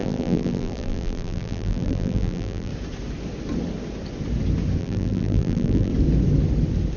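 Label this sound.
thunderstorm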